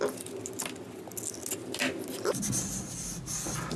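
Copper tape and a paper card being handled by hand: a few short rustles and ticks as the tape is pulled and pressed down onto the card, the sharpest right at the start and about two seconds in.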